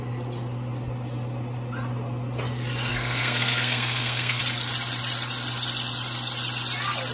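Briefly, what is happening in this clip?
Pieces of trout frying in hot oil in a stainless steel pan.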